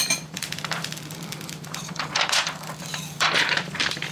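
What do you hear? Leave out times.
Plastic screen-protector film being peeled from its backing and handled over a tablet's glass.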